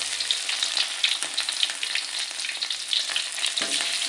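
Salted mackerel tuna frying in hot oil in a wok: a steady sizzle full of fast crackles and spits, with a spatula moving the fish about.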